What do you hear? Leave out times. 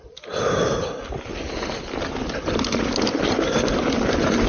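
Mountain bike ridden fast down a dirt trail, heard from a handlebar-level camera: wind rushing over the microphone and tyres rolling on dirt, with sharp knocks and rattles as the bike hits bumps.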